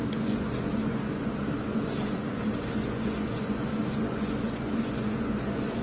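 Soccer trading cards being slid and flicked one by one through a hand-held stack, making faint papery scrapes and light flicks over a low steady hum.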